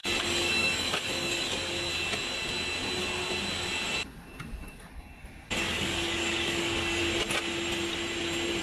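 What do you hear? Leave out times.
Steady machinery noise of an automated electric-motor assembly line: a whirring hiss with a faint hum and a few steady tones.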